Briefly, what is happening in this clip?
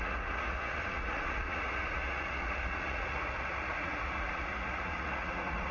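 BMW sport-touring motorcycle's engine running under hard acceleration at high speed, heard from the rider's seat.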